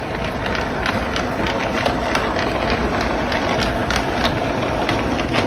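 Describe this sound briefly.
Toy electric train, a three-rail diesel locomotive pulling a boxcar, running around its track: a faint steady motor whir with irregular light clicks from the wheels on the rails.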